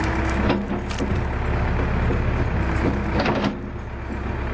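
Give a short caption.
A diesel New Holland backhoe loader's bucket crushing a MacBook Pro laptop into gravel: repeated cracks, snaps and crunches as the laptop's case and screen break and the stones shift under the bucket.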